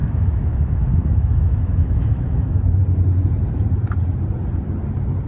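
Car driving past on the nearby road, a low engine and exhaust rumble that builds over the first few seconds and swells again near the end.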